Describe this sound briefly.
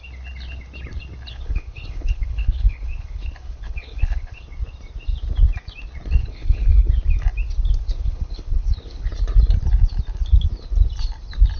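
Small wood fire crackling in a folding stainless box stove, with scattered sharp pops, while birds chirp in the background.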